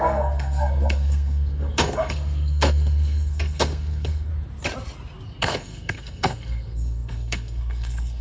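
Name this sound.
knocking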